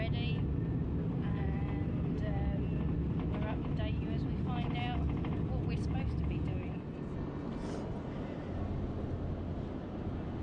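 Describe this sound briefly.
Steady low rumble and hum of a moving train heard inside the passenger carriage.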